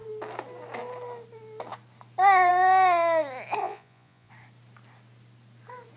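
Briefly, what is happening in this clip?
Baby babbling and blowing raspberries.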